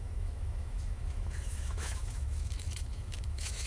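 A steady low rumble from a passing train, with a few faint clicks and rustles from the picture book being handled.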